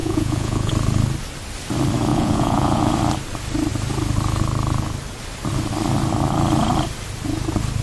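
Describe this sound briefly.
Blue British Shorthair cat purring steadily and quietly.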